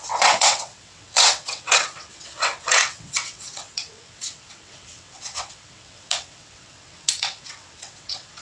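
Small clear plastic snap-shut case being handled: irregular clicks and scrapes of fingers and nails at its catch, which won't open. The loudest clicks come about a half and one and a half seconds in, and they grow sparser and fainter after that.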